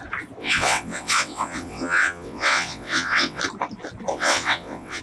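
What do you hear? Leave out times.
A person chewing and biting food close to the microphone, with many quick, irregular mouth clicks and crunches.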